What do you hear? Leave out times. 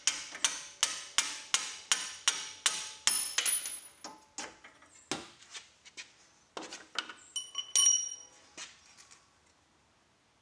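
Hammer blows on the strut-to-knuckle bolts of a Subaru WRX/STI's front suspension, tapping them out.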